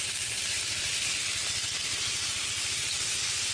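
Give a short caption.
Pork-wrapped mushroom skewers sizzling steadily on a hot grill pan over an open fire, with a few small pops now and then.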